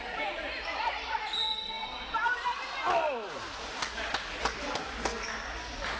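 Basketball bouncing on a gym floor, with a run of sharp thuds about three a second near the end, under scattered shouting voices echoing in a large hall.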